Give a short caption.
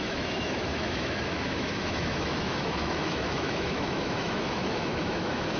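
Freight train cars rolling past close by: tank cars, gondolas and autoracks, their steel wheels running on the rails with a loud, steady noise that never lets up.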